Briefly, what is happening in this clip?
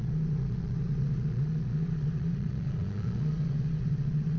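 Polaris RZR XP 1000 side-by-side's engine running at fairly even revs, a steady low drone with small rises and dips in pitch.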